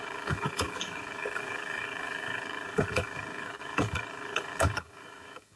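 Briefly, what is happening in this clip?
Computer keyboard keys clicking.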